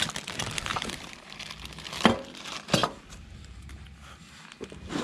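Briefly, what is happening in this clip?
Items being handled on a table: cardboard boxes and plastic bags crinkling and rustling, with irregular taps and knocks throughout.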